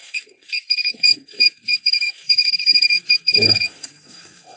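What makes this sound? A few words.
metal detector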